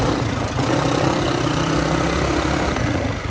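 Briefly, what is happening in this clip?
Motorcycle engine running on the move.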